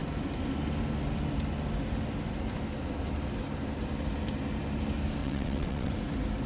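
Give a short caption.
Car engine running with steady tyre and road noise, heard from inside the moving vehicle.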